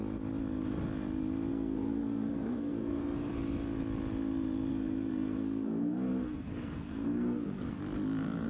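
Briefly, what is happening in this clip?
Yamaha dirt bike engine running under way, the pitch rising and falling several times as the throttle is opened and closed.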